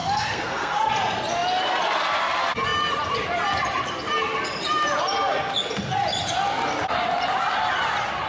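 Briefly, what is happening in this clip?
Basketball game sound in an arena: many crowd voices and shouts, with a basketball dribbling on the court.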